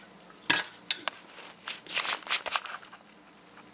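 Metal clinks and clatter of copper laptop heatsinks being picked up and handled on a table: a sharp click just before a second in, then several clattering knocks over the next two seconds.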